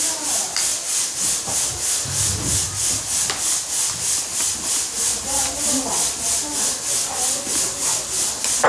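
A steady hiss that swells and fades about three times a second, with a short sharp sound near the end.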